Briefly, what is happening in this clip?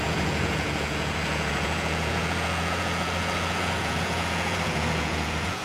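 Off-road 4x4 truck engine working hard while stuck bonnet-deep in a mud bog.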